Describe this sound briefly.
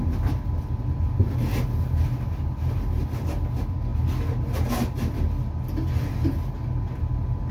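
Steady low rumble with a faint steady tone, and scattered light knocks, thuds and rustles from a child stepping about on a foam gymnastics mat and handling things.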